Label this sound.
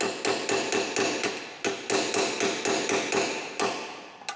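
hammer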